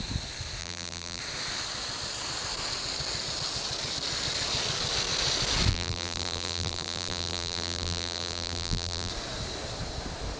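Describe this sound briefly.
5 inch gauge live-steam B1 model locomotive (Martin Evans "Springbok") running by with a steady high-pitched hiss.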